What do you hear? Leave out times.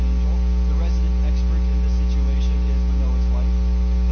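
Steady electrical mains hum with a stack of overtones in the recording's audio feed, where the sermon's speech has dropped out.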